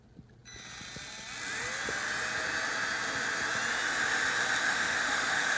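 Ryobi electric drill with a 1/16-inch bit starting up about half a second in, its whine rising as it spins up, then running steadily while drilling a small pilot hole.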